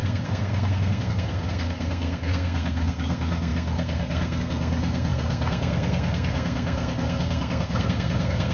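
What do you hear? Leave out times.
Harley-Davidson Twin Cam 110 V-twin of a 2010 Softail Convertible CVO idling steadily through slip-on mufflers.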